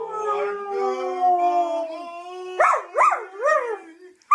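Samoyed howling: one long, slowly falling howl, then three short rising-and-falling howls about three seconds in and one more just before the end.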